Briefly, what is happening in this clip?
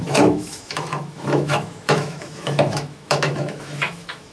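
Irregular metallic clicks, knocks and scraping of an adjustable wrench turning the threaded inlet fittings of a wall-mounted bath mixer.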